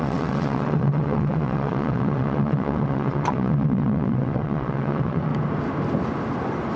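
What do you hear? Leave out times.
Cabin noise inside a moving 700 series Shinkansen car.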